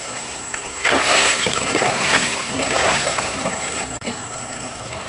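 Stream water sloshing and splashing as a person wades through shallow water, loudest from about a second in to about three and a half seconds.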